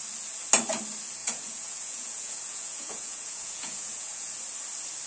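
Sliced onions frying in hot oil in a steel kadai, a steady sizzle, with a few sharp clicks of a metal slotted spoon against the pan about a second in and fainter taps later. The onions are frying toward golden brown.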